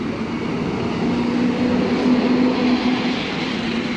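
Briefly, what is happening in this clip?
EU07 electric locomotive pulling away with its train and passing close by: a steady hum with the running noise of the wheels on the rails.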